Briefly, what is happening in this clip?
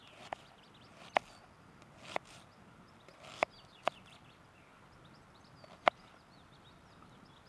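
A kitchen knife cutting an onion on a chopping board: about eight or nine sharp, separate taps at uneven intervals as the blade strikes the board.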